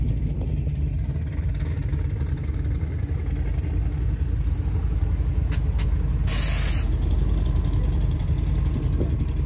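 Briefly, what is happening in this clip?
Trucks' engines running with a steady, heavy low rumble.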